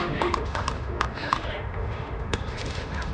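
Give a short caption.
Several voices calling out over one another.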